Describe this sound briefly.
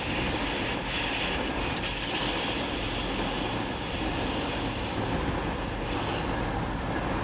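2M62 double-section diesel locomotive, its two-stroke diesel engines running under power as it approaches with a tank-car train. A steady low hum and a high steady tone grow gradually louder as it nears.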